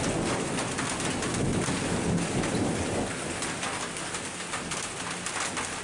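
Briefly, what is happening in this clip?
Thunder.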